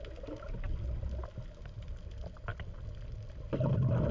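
Water heard underwater through a submerged camera: a low muffled rumble with scattered sharp clicks, and a louder rush of water for the last second or so.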